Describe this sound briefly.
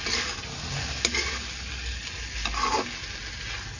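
A spatula stirring and scraping corn kernels, onion and tomato around a metal kadhai, with irregular scrapes and clinks against the pan over a light frying sizzle.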